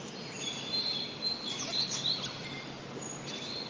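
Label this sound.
bird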